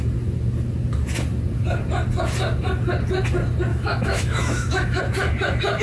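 A child giggling under a low steady hum. The giggles start faintly about one and a half seconds in and break into a loud laugh near the end.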